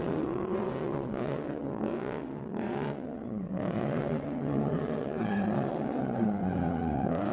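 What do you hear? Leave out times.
A car doing donuts with its tires screeching.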